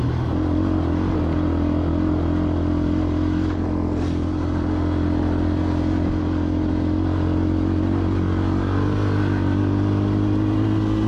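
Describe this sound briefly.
ATV engine running under way, its pitch mostly steady.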